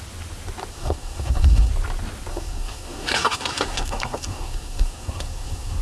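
Light clicks and taps of hands handling a pedal-assist sensor and small tool at a bicycle's bottom bracket, with a quick run of clicks about three seconds in.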